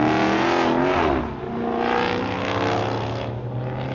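Car engine revving hard as it accelerates away, its pitch climbing, falling off about one and a half seconds in, then climbing again more softly.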